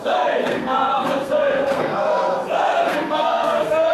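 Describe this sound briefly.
A crowd of men chanting a Muharram lament together, with a steady beat of hand slaps from matam, ritual chest-beating, running through the chant.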